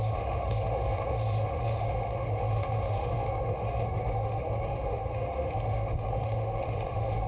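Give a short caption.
Steady, unbroken rumbling noise from a road bike's ride-along camera on a climb: the wind and rolling noise that the bike and rider put onto its microphone.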